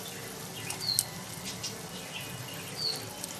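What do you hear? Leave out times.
Thin gravy boiling in a kadhai, with soft bubbling and scattered light clicks.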